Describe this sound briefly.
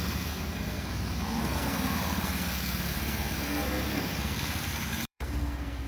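Steady road traffic and motor-vehicle engine noise, heavy in the low end.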